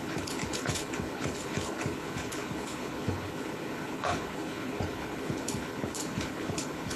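Stainless-steel rolling pin with plastic handles rolling thin paratha dough on a round board: a steady run of small clicks and rubbing, with one sharper knock a little past halfway.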